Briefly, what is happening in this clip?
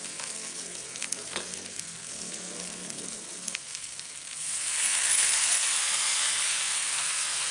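Pork pieces and onions sizzling in hot oil in an open frying pan.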